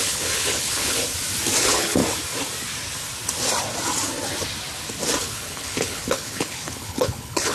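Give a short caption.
A metal spatula stirs and scrapes hog plum chutney around a kadai, with frequent clacks against the pan over a steady sizzling hiss as freshly added sugar cooks into the sauce.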